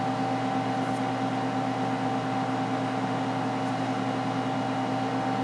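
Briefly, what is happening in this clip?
Steady fan-like hum with several held tones.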